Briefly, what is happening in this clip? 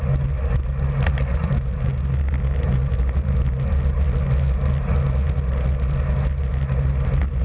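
Steady wind rumble on the microphone of a bicycle-mounted camera, mixed with tyre noise on rough country asphalt, at a riding speed of about 32 to 39 km/h.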